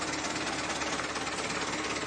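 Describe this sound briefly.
Mercedes-Benz MB800 truck's turbo diesel engine running steadily at idle just after being started.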